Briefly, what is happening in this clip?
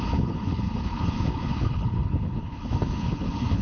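Loud wind rushing over an action camera's microphone on a bicycle coasting fast downhill: a steady, deep, buffeting rumble with a thin steady whine running above it.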